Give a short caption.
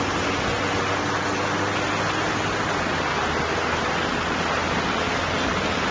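Heavy wind rush and road noise on the microphone of a moving BMW adventure motorcycle. The engine's note sits faintly underneath.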